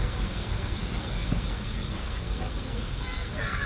夢幻公園, Zhongli Dist., Taoyuan City - in the park
in the park, Children, Cicada cry, traffic sound, Binaural recordings, Sony PCM D100+ Soundman OKM II